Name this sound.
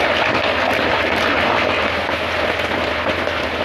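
frying chicken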